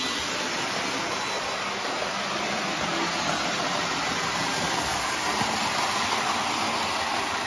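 Lionel model trains running on their track: a steady whirring rumble of electric motors and wheels, swelling slightly in the middle.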